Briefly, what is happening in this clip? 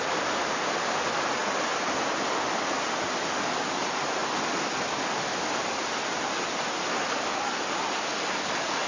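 Loud, steady rushing of a waterfall close by, an even wash of water noise without a break.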